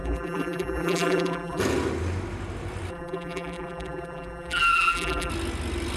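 Low, steady rumble of a 2007 Corvette Z06's 7.0-litre V8 through long-tube headers, X-pipe and Corsa Sport exhaust, rolling at low speed and swelling briefly about a second in. About four and a half seconds in there is a short, high squeal that falls slightly in pitch.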